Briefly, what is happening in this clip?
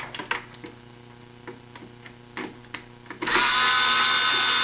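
Handheld power screwdriver with a Phillips bit backing out the screws of a projector's back cover.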